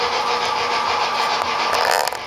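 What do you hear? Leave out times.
Bachmann EM-1 HO-scale model articulated steam locomotive running with its onboard sound, a steady rhythmic steam chuff over the running noise of the train on the track.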